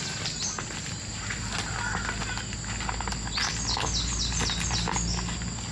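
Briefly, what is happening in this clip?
Insects droning steadily at a high pitch outdoors, with scattered rustles and clicks and a few quick runs of short high chirps.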